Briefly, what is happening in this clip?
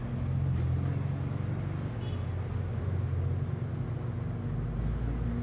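Maspion MV-300 NEX wall exhaust fan running in intake mode: a steady electric-motor hum with the rush of air through the blades.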